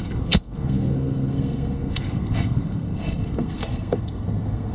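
Steady low hum of a car engine idling, heard inside the cabin, with one sharp click about half a second in and a few faint crackles of food wrapping paper.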